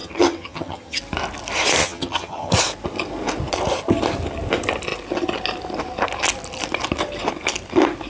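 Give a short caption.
Close-miked eating.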